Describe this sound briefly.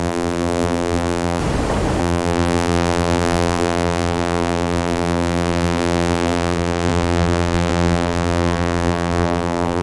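Storm ambience: a steady wash of wind and rain, swelling and easing a few times.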